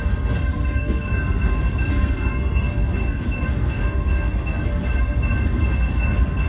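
Freight train cars rolling past, a loud steady low rumble of wheels on rail. Above it hangs a steady high ringing made of several tones.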